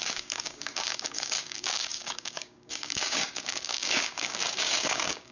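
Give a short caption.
The silver foil wrapper of a trading-card pack and other card packaging crinkling and tearing as they are opened by hand. The crinkling comes in irregular bursts, with a couple of sharp rips.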